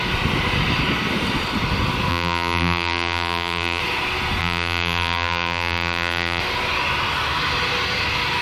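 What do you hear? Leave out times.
Airbus A320's IAE V2500 turbofan engines running at low idle thrust, a steady whine of several held tones over a low rumble.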